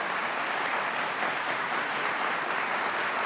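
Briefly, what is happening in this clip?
A large audience applauding in a hall, a dense, steady clapping that holds at an even level throughout.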